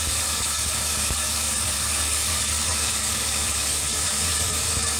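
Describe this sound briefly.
Steam hissing steadily out of an autoclave's pressure control valve, which has opened as the chamber pressure passed 15 PSI and is venting to hold it there.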